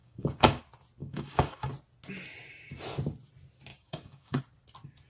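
Sticker books and paper being handled on a wooden desk: a run of light taps and papery rustles, with a longer scrape of paper sliding about two seconds in.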